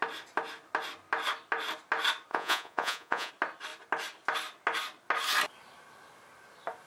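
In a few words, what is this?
hand scraper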